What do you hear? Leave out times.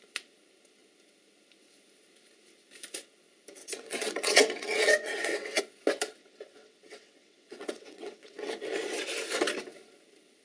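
A cardboard camera box and its paper leaflets handled by hand: rustling and scraping of card and paper in bursts, with sharp taps and clicks of the packaging and quiet gaps between.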